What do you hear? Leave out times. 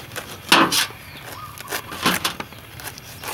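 Kitchen knife peeling and slicing a soursop on a wooden board: irregular light scrapes and sharp knocks of the blade against the wood.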